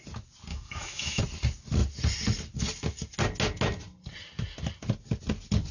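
Hands pressing and patting a strand of bread dough down onto a wooden butcher-block counter to seal its seam: a run of irregular soft knocks and thuds, thickest in the middle.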